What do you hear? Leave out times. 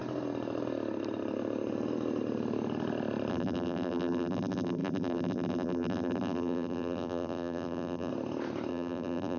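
Two-stroke chainsaw running at a steady idle.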